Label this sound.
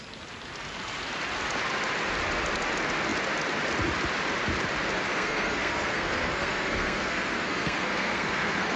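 crowd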